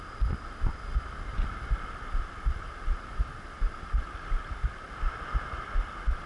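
Muffled low thumps close to the microphone, about two or three a second, over a steady hiss from the shallow sea around the camera.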